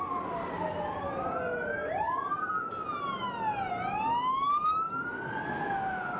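Sirens of several airport fire trucks wailing together. Each rises and falls slowly, and they overlap out of step with one another.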